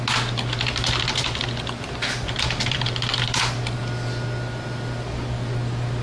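Computer keyboard typing: a hard key press about a third of a second in, then two quick runs of keystrokes, the second ending in a sharp press a little past the middle, after which only a steady low hum remains.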